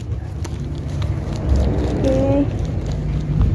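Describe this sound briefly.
A black plastic bag rustling and crinkling as groceries are handled and packed into it, with scattered light clicks over a low background rumble.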